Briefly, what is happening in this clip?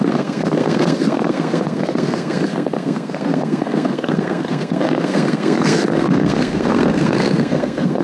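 Horse hooves clattering and scraping on loose rock and dirt as the horses climb a steep trail: a busy, irregular crackle of knocks and clicks.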